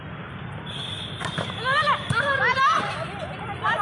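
A volleyball struck hard by a hand, one sharp smack about one and a half seconds in, followed by players shouting.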